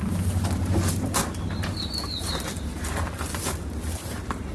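Low rumble and scattered clicks of a hand-held camera being carried and walked out into a garden, with a brief high bird chirp about one and a half seconds in.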